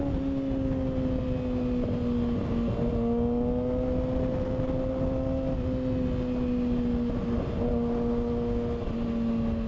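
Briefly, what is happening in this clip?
2021 Kawasaki ZX-6R's 636 cc inline-four through an M4 carbon slip-on exhaust, under way.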